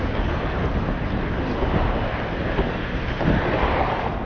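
Wind rumbling and buffeting on the camera microphone, a steady low noise, with a faint street sound swelling a little near the end.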